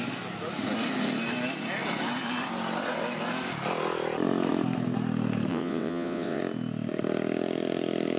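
Small dirt bike engines revving as young riders pass. They rev up and down several times, with short breaks between revs, from about halfway through.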